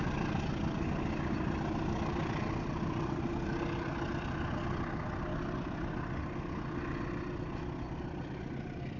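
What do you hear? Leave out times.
A diesel-hauled passenger train's coaches rush past with loud wheel noise on the rails, fading steadily as the train pulls away.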